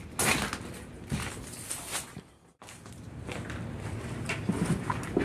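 Irregular footsteps scuffing and crunching over a debris-strewn floor, with scattered knocks and clicks. The sound cuts out completely for a moment about halfway through.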